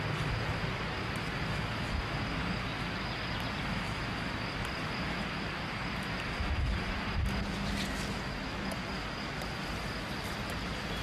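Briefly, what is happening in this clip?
Insects trilling in one steady high note over a soft hiss.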